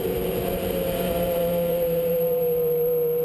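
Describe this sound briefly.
Onboard sound of a 2011 Suzuki GSX-R600's inline-four engine.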